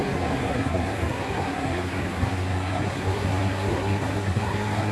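Steady wash of surf on the beach, with a low rumble of wind on the microphone.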